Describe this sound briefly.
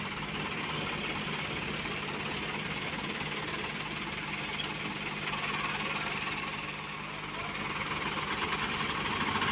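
Diesel engines of an asphalt paver and the dump truck feeding it, running steadily with a low, even hum.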